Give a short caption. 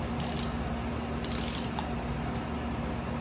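Ratcheting torque wrench clicking in short, scattered runs as an intake manifold bolt is run down during the first tightening stage at 27 inch-pounds. A steady low hum runs underneath.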